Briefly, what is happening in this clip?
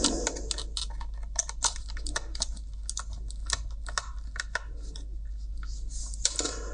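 Plastic Bluetooth headphones being handled and unscrewed with a small precision screwdriver: irregular clicks, ticks and scrapes of the metal tip and the plastic housing, with a few busier rustling stretches.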